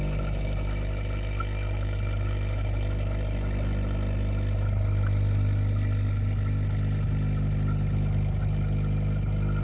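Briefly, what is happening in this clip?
Steady low mechanical hum of the aquaponics system's pump, heard through the water from inside the fish tank, growing slightly louder over time.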